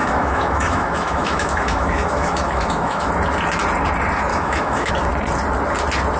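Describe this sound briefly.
Red fox eating scraps off paving: faint scattered clicks and ticks of its mouth over a steady low hum.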